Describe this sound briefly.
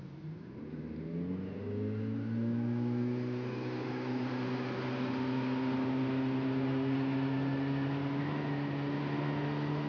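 Outboard motor on a small fishing skiff throttling up.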